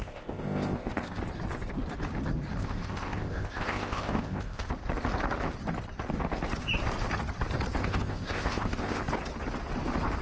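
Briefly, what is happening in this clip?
Downhill mountain bike ridden at speed down a dirt race track.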